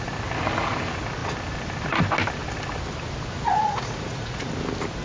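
A nursing litter of Snowshoe kittens with their mother cat: a short mew about three and a half seconds in and faint purring toward the end. Two sharp clicks close together a little before halfway are the loudest sound.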